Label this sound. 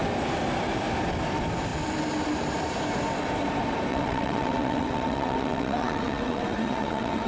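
train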